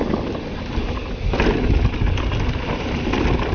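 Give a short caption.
Mountain bike descending a rooty dirt trail: a continuous rumble of knobby tyres over dirt and roots.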